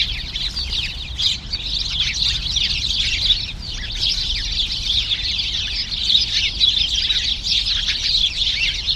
Berlin, Schinkestr., Spielplatz - playground ambience /w sparrows
many sparrows (Hausspatzen) in a bush at playground Schinkestrasse
(Sony PCM D50, AOM5024)